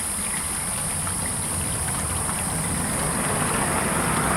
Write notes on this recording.
Birdsong, Traffic Sound, Stream, Frogs sound, Zoom H2n MS +XY